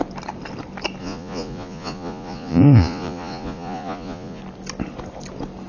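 A person chewing a mouthful of rujak (cut fruit in sauce) close to a clip-on microphone: many small soft crunches and mouth clicks, with one short hummed "hmm" about three seconds in, the loudest sound.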